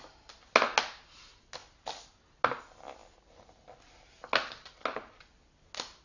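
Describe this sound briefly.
Small rolling pin rolling out green sugar paste on a work board.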